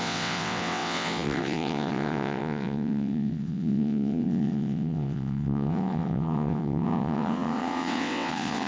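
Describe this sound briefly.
Rally cars at full throttle on a tarmac stage, passing one after another (a Mitsubishi Lancer Evolution, a BMW 3 Series, an Opel Astra). Each engine revs up and drops back with every gear change, swelling loud as the car goes by and fading briefly between cars.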